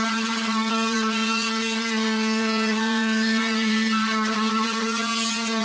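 Ryobi cordless oscillating multi-tool running with a steady, even-pitched buzz as its blade cuts into a wooden board.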